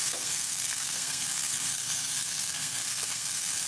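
Chopped tomatoes, onion and coriander leaves frying in oil in a pan: a steady sizzle.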